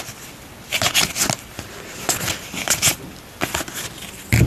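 A stack of trading cards being handled and flipped through by hand: faint, scattered clicks and soft rustles of card stock, with a slightly fuller one near the end.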